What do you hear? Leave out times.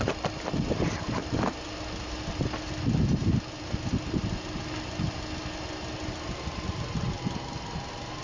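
Subaru Legacy 2.0GT's turbocharged 2.0-litre boxer four idling.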